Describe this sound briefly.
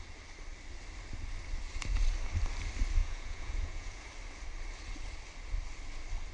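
Rushing, splashing whitewater of a river rapid heard from an inflatable kayak running through it, with a steady low rumble underneath.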